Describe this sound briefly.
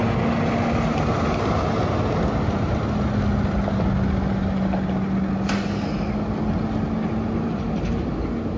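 Diesel engine of a 2009 Peterbilt 335 single-axle dump truck running as the truck drives slowly over gravel.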